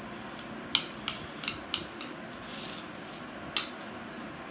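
Chopsticks clicking together and tapping against plates as noodles are picked up: a handful of short, sharp clicks, most of them bunched in the first half, one more near the end.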